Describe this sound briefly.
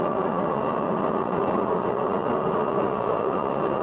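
Steady mechanical drone with a few constant tones over an even hiss, unchanging throughout, as from running colliery machinery.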